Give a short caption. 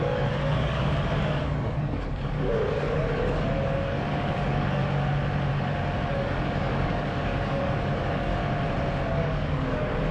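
Kubota M6060 tractor's four-cylinder diesel engine running steadily as the tractor drives.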